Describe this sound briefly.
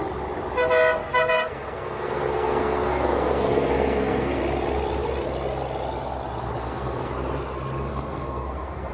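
Trucks driving past close by with diesel engines running, sounding their horns in a series of short and longer blasts.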